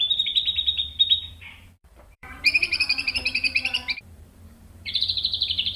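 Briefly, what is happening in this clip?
White-rumped shama singing a run of varied phrases with short pauses between them. A rising whistle gives way to long buzzy trills and rapid rattling bursts.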